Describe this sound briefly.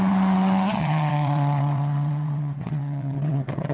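Rally car engine revving hard under acceleration, the pitch climbing, dropping at a gear change and climbing again.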